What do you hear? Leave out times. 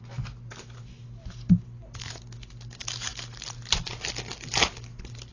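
A foil trading-card pack wrapper being torn open and crinkled by hand.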